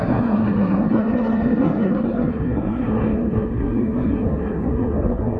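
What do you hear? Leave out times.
Two Eurofighter Typhoon fighter jets on a low formation flypast.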